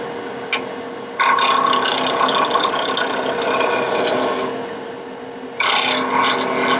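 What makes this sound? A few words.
wood lathe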